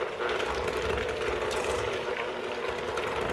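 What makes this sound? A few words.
hand mixer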